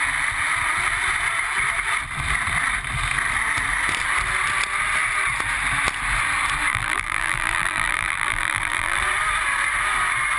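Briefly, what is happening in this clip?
Radio-controlled speedboat running at speed, heard from a camera on its own deck: a steady high motor whine over rushing water and wind.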